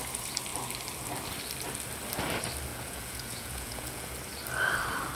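Onion and potato pieces sizzling gently in oil in a steel pan, a steady fine crackle, with a short louder hiss near the end.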